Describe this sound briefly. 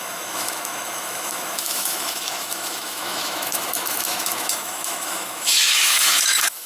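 Home-cooking handling sounds: beaten egg poured from a measuring cup into a dish, over a steady hiss.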